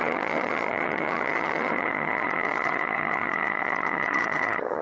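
Jet engines of aircraft flying overhead: a steady rush with a high whine that slowly drops in pitch. The sound changes abruptly shortly before the end, where the whine stops.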